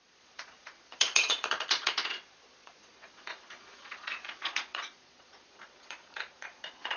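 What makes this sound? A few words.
ping pong ball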